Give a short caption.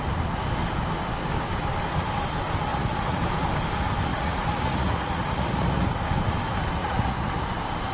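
Wind buffeting a bike-mounted camera microphone and tyres rolling on tarmac as an e-bike coasts fast downhill, with a faint steady high whine over the rumble.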